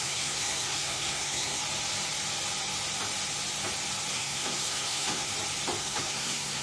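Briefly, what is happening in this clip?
Steady sizzling of food frying in a steel kadai on a gas stove.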